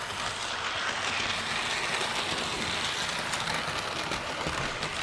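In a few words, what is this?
model train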